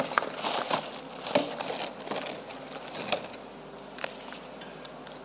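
Paper being handled, faint crinkling and rustling with a few light knocks, dying down after about three and a half seconds.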